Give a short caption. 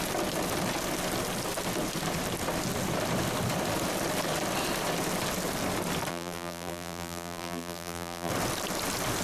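Heavy rain pouring down and pelting the ground and flood water in a steady, dense hiss.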